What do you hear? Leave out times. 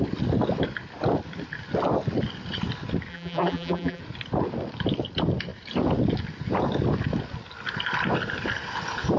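Gravel bike's tyres rolling over a loose gravel path, with constant irregular crunching and rattling of the bike over the stones, mixed with wind buffeting the GoPro's microphone.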